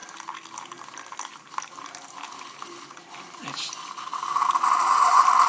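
Keurig single-cup coffee maker finishing its brew: the end-of-brew air purge, a sputtering rush of liquid noise that builds and grows loud from about three and a half seconds in as air forces the last coffee out of the K-cup. It is the sign that the brew is done.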